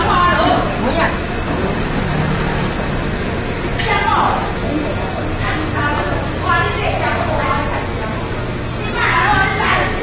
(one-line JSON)
{"title": "瑞芳區龍潭里, New Taipei City - In the Market", "date": "2012-06-05 17:50:00", "description": "In the Market, Binaural recordings, Sony PCM D50", "latitude": "25.11", "longitude": "121.81", "altitude": "63", "timezone": "Asia/Taipei"}